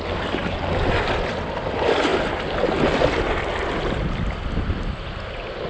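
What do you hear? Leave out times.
Shallow mountain creek rushing over rocks in a riffle, with wind buffeting the microphone.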